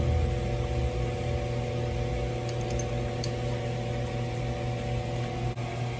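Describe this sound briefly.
Steady mechanical hum of shop room tone with a few faint light clicks as a tap is turned by hand into aluminum round stock.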